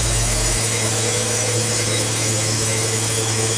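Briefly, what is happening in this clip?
Homemade table saw with a 7-inch blade on an AC motor, ripping a thin strip off a board: blade cutting noise over a steady motor hum.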